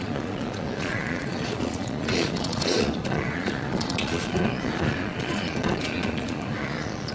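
Eating by hand: fingers squishing and mixing rice with a thin curry in a steel plate, with scattered soft wet clicks and smacks, the loudest about two and a half seconds in and another about four and a half seconds in.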